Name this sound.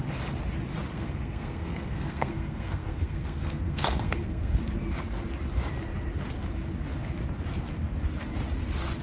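animal call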